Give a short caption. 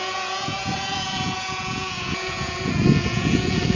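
Small quadcopter drone's propellers humming steadily at one pitch, over an uneven low rumble of wind on the microphone.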